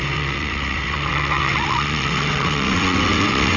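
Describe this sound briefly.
Aprilia Tuono's 60-degree V-twin engine under way, its revs climbing in several pulls and falling back between them as the rider works the throttle and gears. Wind rushes over the bike-mounted camera's microphone throughout.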